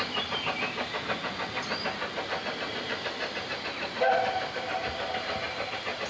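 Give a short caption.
Steam locomotive SE&CR P class 0-6-0T No. 323 'Bluebell' working a train of vintage carriages, its exhaust beating in rapid, even chuffs that grow steadily louder as it approaches.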